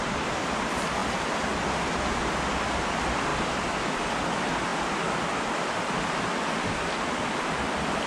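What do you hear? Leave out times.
Mountain brook running over rocks: a steady rush of water.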